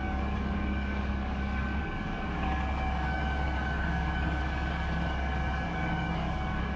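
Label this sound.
tractor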